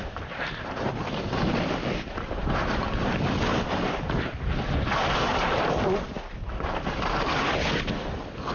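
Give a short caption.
Skis scraping and hissing over firm, chopped-up snow through a run of turns, the noise swelling and fading with each turn, with wind buffeting the microphone.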